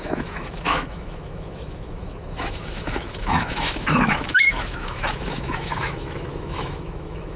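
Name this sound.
dog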